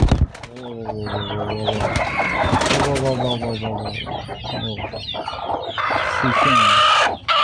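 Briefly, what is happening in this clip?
Chickens clucking and calling.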